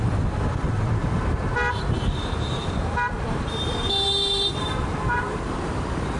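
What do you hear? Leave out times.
Traffic noise heard from a moving motorcycle: steady engine, road and wind rush.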